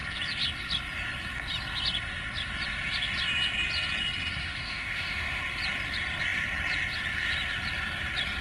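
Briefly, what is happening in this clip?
Many quick bird chirps over the faint, steady sound of a distant diesel-electric locomotive running as it approaches, a CFR 060-DA with a Sulzer engine.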